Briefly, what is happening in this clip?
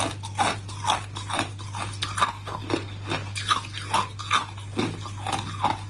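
Hard ice being bitten off a slab of joined ice cubes and chewed.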